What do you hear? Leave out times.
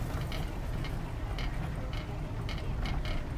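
Bicycle ride heard from a camera on the bike: a steady low rumble of wind and road.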